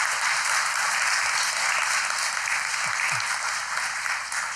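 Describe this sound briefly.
Audience applauding.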